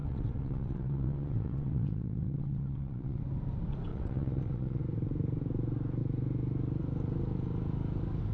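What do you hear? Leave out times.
Honda Click 125i scooter under way, its single-cylinder four-stroke engine humming steadily under road and wind noise.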